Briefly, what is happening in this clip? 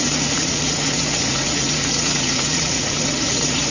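Food frying in hot oil: a steady sizzle with scattered faint crackles, under a steady low hum.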